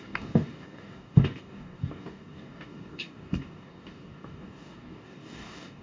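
Several quiet knocks of a wooden pressing block being set down and shifted on a plywood board over a steamed fabric belt, pressing it flat while it cools. A soft rub of a hand smoothing the fabric follows near the end.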